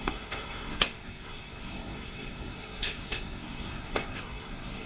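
African grey parrot making sharp clicks, about seven of them, irregularly spaced, the loudest about a second in, over a steady low hum.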